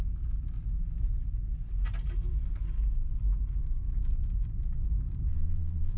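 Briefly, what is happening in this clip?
Steady low road rumble inside a moving car's cabin, with a few brief rustles over the top.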